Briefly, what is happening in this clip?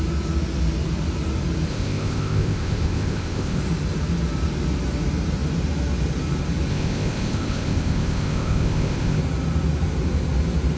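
Airbus A380 jet engines running steadily close by: an even, loud low rumble with a thin high whine over it.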